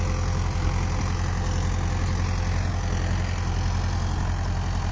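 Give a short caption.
Mahindra Arjun Novo tractor's diesel engine running steadily under load as it pulls a three-bottom Lemken reversible mouldboard plough through the field, a constant low hum.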